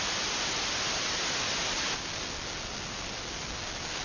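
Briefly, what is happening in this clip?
Steady loud hiss of FM static from an HDSDR software-defined radio's audio output, tuned through the FM broadcast band with no station coming through.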